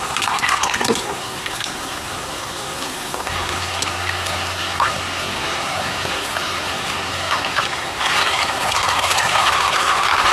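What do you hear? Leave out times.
Water sloshing and splashing as a plastic gold pan is swirled and dipped in a tub of water, washing the sediment from a tile-saw rock cut to look for gold.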